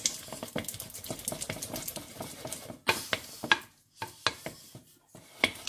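Wooden spoon beating butter in a mixing bowl: rapid, irregular knocks and scrapes against the bowl, easing off briefly about three and a half seconds in before picking up again.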